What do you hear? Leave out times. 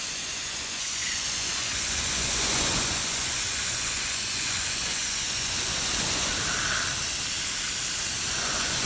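Airbrush spraying dark brown paint onto a model locomotive's metal body shell: a steady hiss of compressed air and paint spray that starts suddenly and keeps on with only slight changes.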